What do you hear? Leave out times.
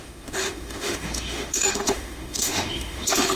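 Steel differential parts clinking and knocking as the carrier assembly, with its ring gear and tapered roller bearings, is seated into a truck's differential housing and a bearing cup or adjuster ring is fitted. The knocks are short and irregular, about ten in all.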